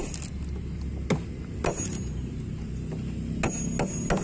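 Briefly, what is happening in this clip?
A steel wood chisel is struck repeatedly with a hammer, cutting a notch in a hardwood block for a wood joint. The sharp taps come in quick runs of several strikes with pauses between, and many strikes carry a short high metallic ring.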